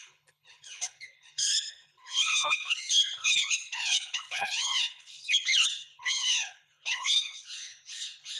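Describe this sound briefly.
Indian ringneck parakeet chattering up close: a fast, nearly unbroken run of squeaks, chirps and whistled notes that slide up and down in pitch.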